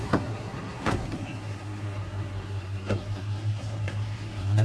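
Manual window crank on a 1985 Ford F-150 door being turned, the glass sliding in a newly fitted run channel and weatherstrip seal, with a few separate clicks and knocks from the regulator and glass. A steady low hum runs underneath.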